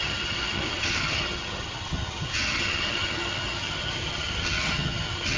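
A České dráhy class 310 steam locomotive standing, giving off sharp hisses of steam that start suddenly and fade away, one every second or two. There are a couple of low thumps in the middle.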